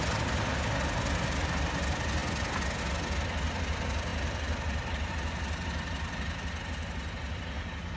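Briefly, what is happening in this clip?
Class 37 diesel locomotive D6729 (English Electric V12 engine) running slowly past, its engine hum low and steady.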